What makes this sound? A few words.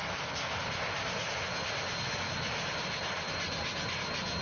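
steam locomotive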